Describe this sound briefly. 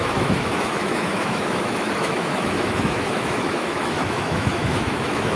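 Steady, even rushing noise with no breaks or rhythm.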